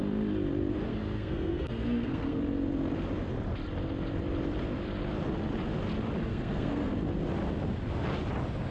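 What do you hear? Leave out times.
KTM EXC 250 F four-stroke single-cylinder enduro engine running hard under load, its revs rising and falling continuously as the bike is ridden offroad.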